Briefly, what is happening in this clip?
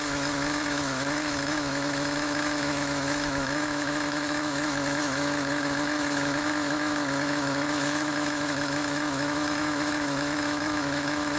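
SuperTigre G51 two-stroke glow engine running steadily at about 8,600 rpm, turning a 10x6 propeller, still set rich of peak for break-in after a rebuild.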